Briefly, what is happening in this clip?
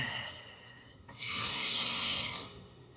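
A woman's deep, audible breathing.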